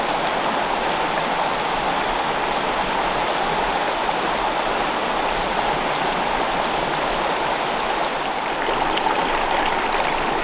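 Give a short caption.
Small freestone mountain stream running over rocks.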